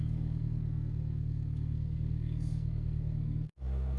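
Turbocharged Honda Civic EK3's engine running steadily, heard from inside the cabin. About three and a half seconds in it cuts off sharply and gives way to a lower, steady engine drone as the car is driven.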